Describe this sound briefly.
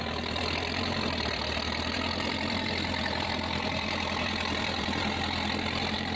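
Manitou backhoe loader's diesel engine running while the machine works.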